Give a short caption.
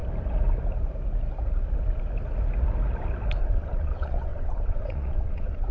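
Muffled underwater rush of water with a deep rumble from a moving boat, heard through a submerged camera.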